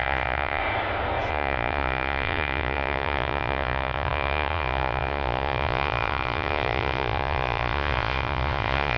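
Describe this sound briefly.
Embraer E190 jet on its takeoff roll, its twin turbofans running at takeoff power: a loud, steady jet noise with a whine.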